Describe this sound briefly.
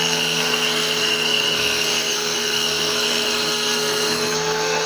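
Electric tile saw running steadily while a small piece of petrified wood is pressed against its blade.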